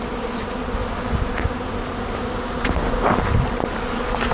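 A swarm of honeybees buzzing around an open hive, a steady droning hum, with a few short clicks from handling.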